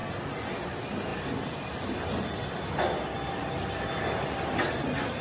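Steady factory machinery noise, with two sharp knocks about two and a half seconds in and near the end.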